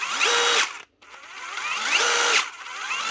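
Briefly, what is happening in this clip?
DeWalt 18V XR brushless impact driver run in several short trigger pulls, its motor whine rising and falling with the variable-speed trigger: a test run after a switch replacement. Before it come small clicks and knocks of the tool being handled and reassembled, and a brief steady hiss.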